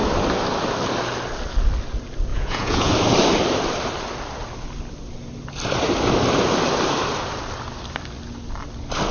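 Small waves breaking and washing up over a pebble beach, swelling and ebbing in several surges every few seconds.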